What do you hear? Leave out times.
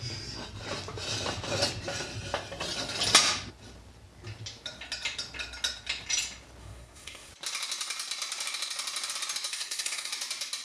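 Metal knocks and rattles from a pickup bed crane being worked.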